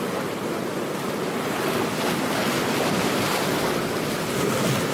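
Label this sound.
waves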